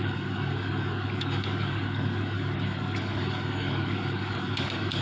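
A steady low machine hum, with a few light clicks about one and a half seconds in and again near the end.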